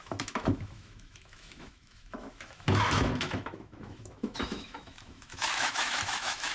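Rummaging through clothes and objects in a trunk: fabric rustling and items knocking. There is a loud clatter about two and a half seconds in, then a dense rattling rustle near the end.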